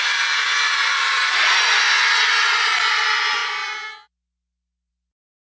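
A crowd of children cheering and shouting together, loud and continuous, cutting off abruptly about four seconds in.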